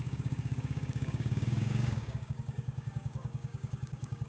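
Yamaha Mio scooter's single-cylinder four-stroke engine running after an oil and gear-oil change: it is revved lightly for the first two seconds, then drops back to a steady idle.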